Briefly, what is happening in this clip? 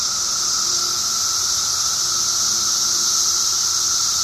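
Dense chorus of Brood X periodical cicadas.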